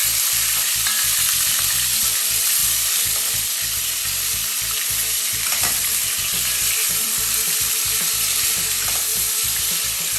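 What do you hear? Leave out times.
Beef and onions sizzling as they fry together in a pot, steady throughout, with a few faint knocks of a spoon stirring.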